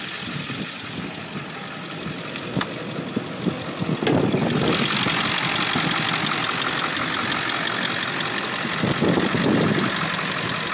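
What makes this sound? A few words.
diesel engine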